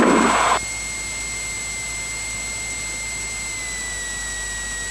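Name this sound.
radio static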